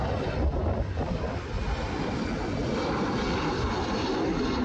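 Twin jet engines of an Airbus A320-family airliner running at takeoff thrust as it rotates and lifts off: a steady, loud rumble and hiss with faint high whining tones.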